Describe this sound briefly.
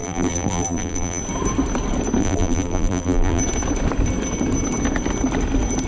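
Mountain bike coasting downhill on a dirt trail: the rear hub ticks steadily while the chain and frame rattle over the bumps, over the rush of the tyres on dirt.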